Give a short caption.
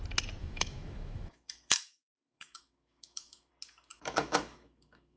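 Nikomat FTN 35 mm film SLR being worked by hand: a string of sharp mechanical clicks, snaps and short ratchets from its controls, lens mount and aperture ring.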